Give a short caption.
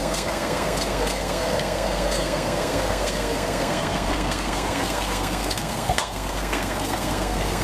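Whole fish deep-frying in a wok of hot oil: steady sizzling with many small crackles over a steady low rumble.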